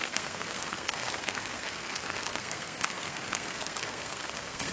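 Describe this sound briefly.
Steady rain falling through a forest canopy, an even hiss with many individual drops ticking close by.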